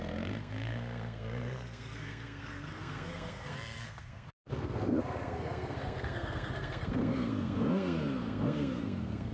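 Dirt bike engines running. First one runs steadily with its note sliding lower. Then, after an abrupt cut, a Yamaha dirt bike's engine idles and is blipped several times, its pitch rising and falling quickly with each blip.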